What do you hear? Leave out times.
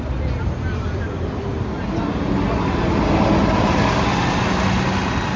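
2019 New Flyer XD40 diesel city bus pulling away and driving past.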